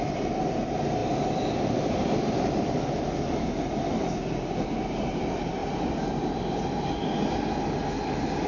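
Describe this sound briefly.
Stockholm Metro C14 train heard from inside the car, pulling away from a station.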